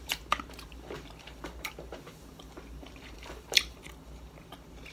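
A person quietly chewing and biting fruit close to the microphone: small scattered mouth clicks, with one sharper click nearly four seconds in.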